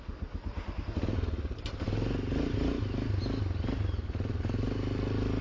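Single-cylinder carbureted engine of a Victory MRX 150 motorcycle running at low revs while riding slowly. For the first two seconds it pulses slowly and unevenly, then it runs steadier and rises a little with throttle. The idle is set too low and is not holding.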